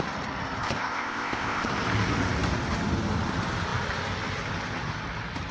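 Steady outdoor rumble and hiss that swells slightly about two seconds in, with a few faint clicks.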